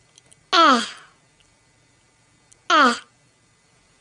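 A voice saying the short vowel sound 'eh', the letter sound for 'e', twice, about two seconds apart; each is a brief syllable that falls in pitch.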